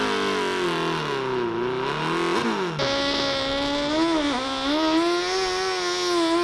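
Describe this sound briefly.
Engines of modified 1500cc garden pulling tractors running hard at high revs as they drag a weight-transfer sled. The pitch wavers throughout and sags.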